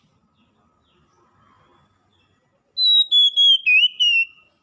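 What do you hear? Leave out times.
Oriental magpie-robin singing.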